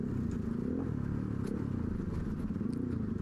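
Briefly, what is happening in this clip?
Motorcycle engine running under way, heard from the rider's seat.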